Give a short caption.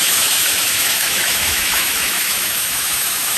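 Shallow river water splashing and trickling as a person scoops it up with her hands while bathing, a steady watery hiss with a few brief sharp clicks.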